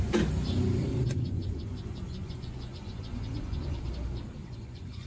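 Panasonic top-load washing machine draining: a low steady hum with one sharp mechanical click about half a second in, then faint rapid ticking, about six ticks a second.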